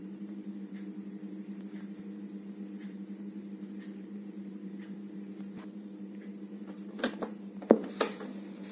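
Mechanical clicks of the piano-key buttons on a Philips AM 174 portable cassette player being pressed, a quick cluster of clacks near the end with one loudest snap. A steady low hum runs underneath.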